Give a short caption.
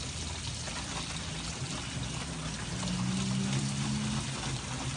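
Riding inside an ELF velomobile on a wet road in the rain.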